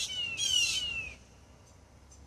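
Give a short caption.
Blue jays giving harsh, falling alarm calls in quick runs of three or four, with short gaps between the runs. This is their alert at a hawk nearby.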